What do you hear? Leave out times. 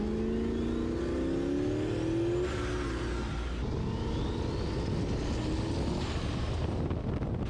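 Turbocharged GMC Sierra pickup's engine accelerating hard through two gears.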